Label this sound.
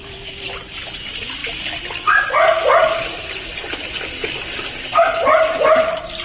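dog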